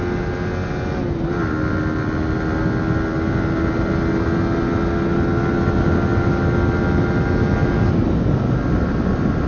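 A Yamaha sport motorcycle's engine running steadily at highway cruising speed, around 105–110 km/h, over a constant rush of wind and road noise. The engine note holds a steady pitch, dipping slightly about one and a half seconds in and shifting again about eight seconds in.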